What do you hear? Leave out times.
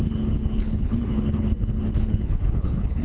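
Triumph Speed Triple 1050's inline three-cylinder engine running steadily at a cruise, heard over wind buffeting the microphone.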